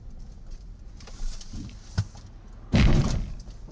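Steady low rumble of a car in motion, then a sudden loud bang of a vehicle collision about three seconds in, dying away within half a second.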